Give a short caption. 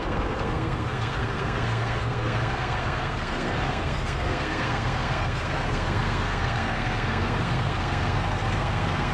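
Lorry on the move, heard from under its chassis by the front wheel: engine, tyre and road noise.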